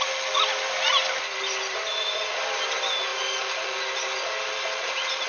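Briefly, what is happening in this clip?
Rotating grinding wheel machining the deck of an aluminium motorcycle cylinder casting.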